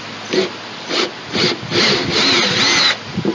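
Ridgid cordless drill/driver running in reverse with a Speedout screw-extractor bit, biting into a stripped screw and backing it out of a wooden block. It runs in a few short bursts, then for about a second near the end with a whine that rises and falls.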